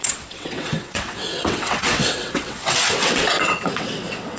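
Scattered light knocks, clicks and rustling: handling noise as the camera is carried.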